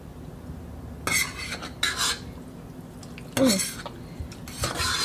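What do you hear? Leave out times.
A metal fork stirring and scraping sauce-coated noodles in a ceramic bowl, in a few short scrapes.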